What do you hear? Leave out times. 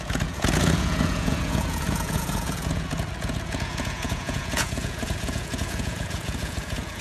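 Kick-started custom Harley-Davidson chopper's V-twin: a few short mechanical clacks.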